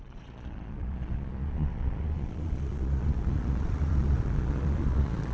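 Wind buffeting the microphone: a steady low rushing rumble that fades back in after a brief drop just after the start.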